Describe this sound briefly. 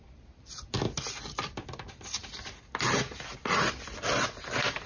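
A strip of old ledger paper being torn off along a metal ruler. After a brief quiet it comes as a run of short, irregular tearing strokes.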